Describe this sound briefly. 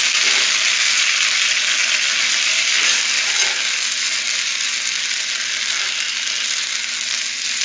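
Food sizzling in a hot frying pan.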